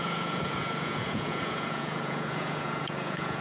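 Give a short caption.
Elizabeth Line Class 345 electric multiple unit running along the far track: a steady hum with faint whining tones, and a few short sharp clicks.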